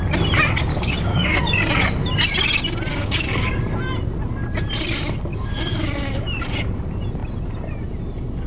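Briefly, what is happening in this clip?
Gulls calling.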